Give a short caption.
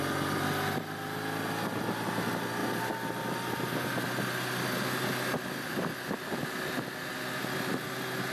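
1996 BMW R1100RT's boxer twin engine running under way, with wind and road noise.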